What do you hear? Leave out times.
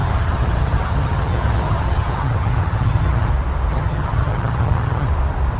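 Steady outdoor background noise: a constant low rumble with an even hiss over it, without clear knocks or voices.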